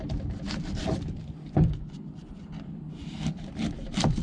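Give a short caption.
Dry, papery onion skin crackling and tearing as an onion is trimmed with a kitchen knife and peeled by hand on a plastic cutting board, with scattered sharp taps.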